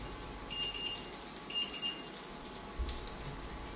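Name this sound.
appliance beep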